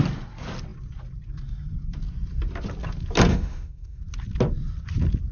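Several sharp knocks and thunks over a steady low rumble, the loudest knock about three seconds in and a cluster of smaller ones near the end.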